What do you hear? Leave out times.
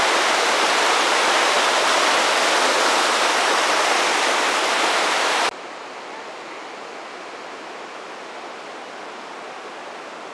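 Waterfall cascading down tiered rock, a loud steady rush of water.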